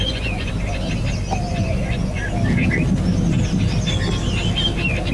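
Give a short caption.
Birds chirping and twittering in many short, repeated calls.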